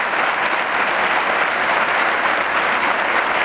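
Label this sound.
crowd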